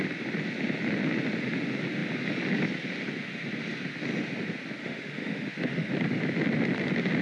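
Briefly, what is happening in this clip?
Wind buffeting an outdoor nest camera's microphone: a steady rushing that swells and eases, with a few brief rustles or knocks.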